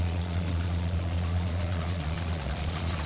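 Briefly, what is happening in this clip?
Classic car engines idling as the cars roll slowly past one after another.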